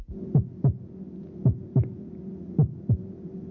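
Deep thumps in a heartbeat rhythm, a pair about every second, each dropping in pitch, over a low steady hum. Just after the start, a loud rushing noise cuts off.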